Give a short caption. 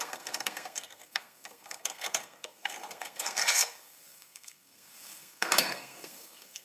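Socket ratchet clicking in repeated runs while the nuts holding a plastic engine cover are undone, with a few louder knocks of tool and plastic cover.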